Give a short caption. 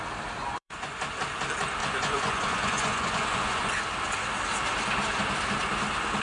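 Diesel locomotive engine idling steadily beside the train.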